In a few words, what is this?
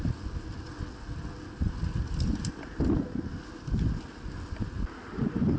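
wind noise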